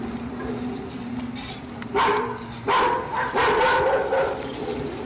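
A dog whining, then barking loudly several times over the second half.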